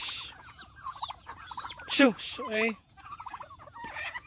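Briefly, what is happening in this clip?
Mixed flock of domestic turkeys and chickens feeding together: many short high calls and clucks overlapping throughout.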